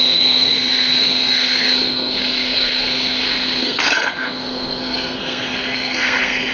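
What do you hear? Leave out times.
Hot-air rework station blowing steadily.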